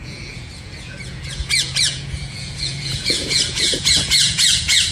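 A bird calling outdoors in a rapid series of harsh squawks, each a quick downward-sweeping screech, starting about one and a half seconds in and growing loudest near the end.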